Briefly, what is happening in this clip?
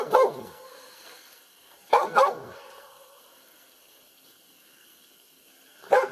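Laika hunting dog barking while searching out game at a hole in the snow.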